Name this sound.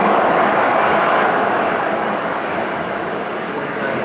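rushing noise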